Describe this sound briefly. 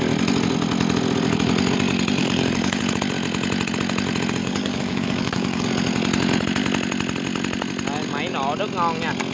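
Stihl MS 210 C two-stroke chainsaw running well on test.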